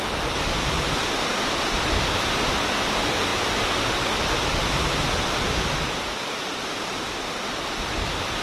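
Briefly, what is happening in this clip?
Ocean surf: a steady wash of breaking waves, with irregular low gusts of wind on the microphone.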